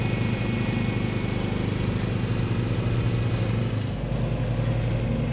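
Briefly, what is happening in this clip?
Husqvarna riding lawn mower running steadily while cutting tall rough grass and weeds.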